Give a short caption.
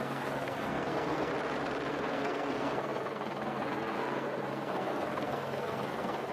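Helicopter hovering with a load slung on its long line, its rotor and engine running steadily.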